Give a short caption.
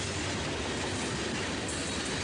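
Norfolk Southern freight train's covered hopper cars rolling past at close range: a steady rumble and clatter of steel wheels over the rails.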